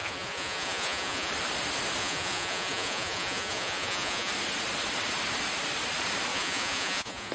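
Steady, even rushing hiss of a forest soundscape with no distinct calls; it drops a little in level at an abrupt cut near the end.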